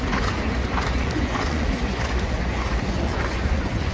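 Horses walking on the dirt footing of an indoor show arena, their hoofbeats faint and irregular over a steady low rumble.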